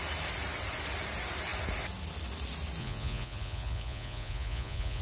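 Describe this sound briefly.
Bitter gourd curry simmering and sizzling faintly in a frying pan.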